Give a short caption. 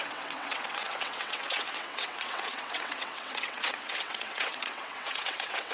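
Irregular light clicks, taps and knocks of parts being handled during an automatic transmission filter change.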